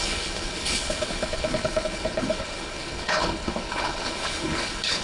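Pork kimchi sizzling in a wok over a high gas flame while a metal ladle stirs it, the ladle clanking against the wok. The loudest clank comes a little past three seconds in, with another near the end, and there is a short run of rapid ticks about a second in.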